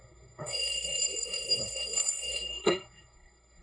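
Stage telephone ringing: one steady ring of about two seconds, followed by a single sharp click.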